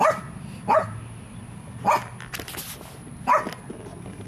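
A dog barking four times, in single short barks spaced unevenly about one to one and a half seconds apart.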